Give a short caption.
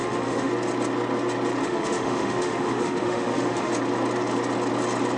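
Drill press running steadily with its bit cutting dry into an aluminum cylinder-head blank: a constant motor hum under a continuous scraping of the cut.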